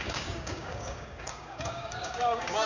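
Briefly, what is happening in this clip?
Indoor volleyball play in an echoing school gym.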